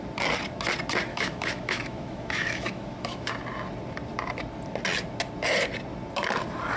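A metal fork scraping a beaten egg out of a paper bowl into a stainless-steel mixing bowl: a run of short scrapes and taps.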